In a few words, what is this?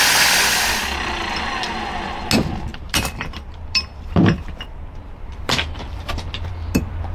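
angle grinder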